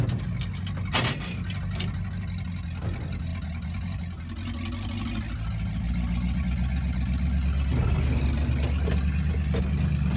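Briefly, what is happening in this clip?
A truck engine running, its speed rising and falling, heard from inside the cab of a 1953 International R-180 pickup under tow over rough ground. The old cab rattles and clanks.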